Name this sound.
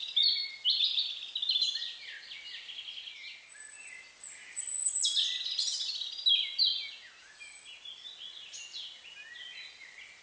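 songbird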